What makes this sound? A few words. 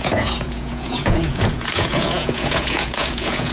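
foil packet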